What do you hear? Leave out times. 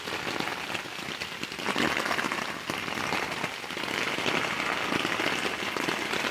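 Rain falling on a tent's fabric, heard from inside the tent: a dense, uneven patter of drops that swells louder a few times.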